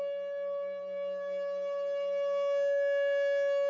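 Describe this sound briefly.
Federal Signal Thunderbolt 1000 single-tone outdoor warning siren sounding a steady tone during a test.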